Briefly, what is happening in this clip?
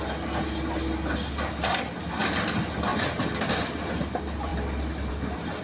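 Hitachi hydraulic excavator's diesel engine running steadily while it loads soil into a dump truck, with repeated knocks and clatter as the bucket works and dirt and rocks drop into the truck's steel bed.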